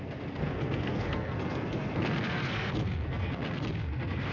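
Battle sound of explosions and gunfire, one blast after another with many sharp cracks, loudest a little over one and a half seconds in.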